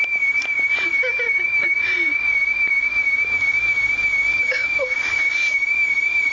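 Car alarm siren sounding continuously: one high, piercing tone with a fast, even warble.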